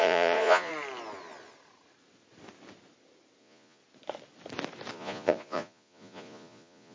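Handheld stick blender running with a steady whine in a pot, switched off just under a second in and winding down with a falling pitch. Then a few light knocks and clinks of the blender against the pot.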